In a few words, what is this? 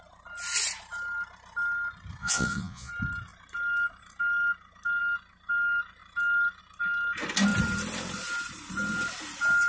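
reversing alarm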